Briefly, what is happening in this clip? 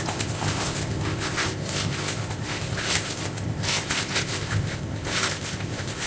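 Crumpled newspaper packing paper rustling and crinkling in irregular handfuls as glassware is unwrapped from it, over a steady low hum.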